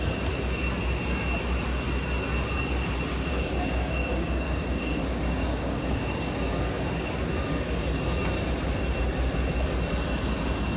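Steady cabin noise inside an Airbus A321 airliner: an even low rumble with a rushing hiss over it and a few thin, steady high tones.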